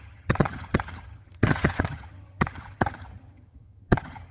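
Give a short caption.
Magnus Fireworks 'Timberwolf' 16-shot 200-gram cake firing: a string of sharp launch and burst reports, several in quick pairs, each trailing off in a fading hiss.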